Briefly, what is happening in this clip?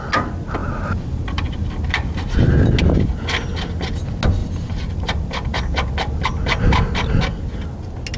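Hand ratchet wrench clicking in long quick runs while tightening a shock absorber's mounting bolt.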